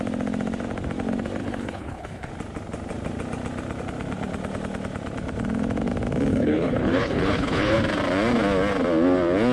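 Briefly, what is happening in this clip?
Off-road dirt bike engine heard from the rider's helmet, revving up and down rapidly over rough trail with some rattling.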